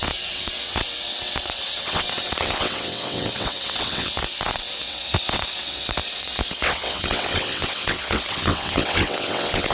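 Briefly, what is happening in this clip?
Ultrasonic cleaner running with a sheet of aluminium foil in its basket: a steady high-pitched whine under dense, irregular crackling, the sound of cavitation in the bath, which is eating holes in the foil.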